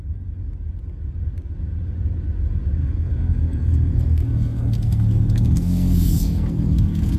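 Car interior noise: a steady low engine and road rumble that grows gradually louder, as when the car gathers speed.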